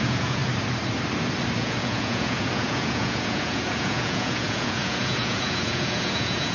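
HO scale model train running on the layout's track, a steady whir of the small motor and wheels.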